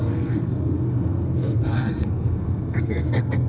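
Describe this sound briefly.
Steady road and engine noise inside a moving car's cabin, a low rumble of tyres on highway pavement.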